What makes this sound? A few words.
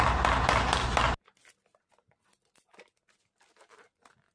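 plastic mailer bag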